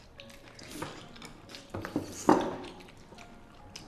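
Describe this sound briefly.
Metal ladle scooping duck and sweet potato soup in a stainless steel basin: liquid splashing and dripping, with sharp clinks of metal on metal.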